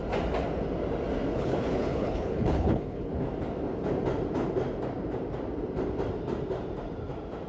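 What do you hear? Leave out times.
R211A subway train pulling into the station alongside the platform: its wheels clatter over rail joints as the cars pass, and a whine falls steadily in pitch as it brakes.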